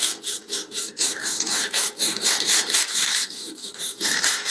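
Aerosol spray can of leather brown primer spraying in many short hissing bursts, dusting colour over a pile of small wooden sticks.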